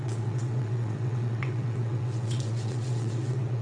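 Steady low hum of an electric neck massager running, with soft scratchy rustles of hands rubbing oil through hair.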